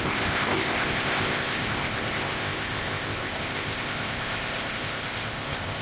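Strong storm wind rushing steadily through a palm tree's fronds and buffeting the microphone, with one brief louder noise about half a second in.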